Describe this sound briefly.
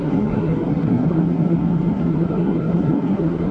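Electric rack-and-adhesion train of the Matterhorn Gotthard Bahn running steadily on cog-railway track, heard from the front of the train: a loud, even rumble of wheels and running gear with a constant low hum.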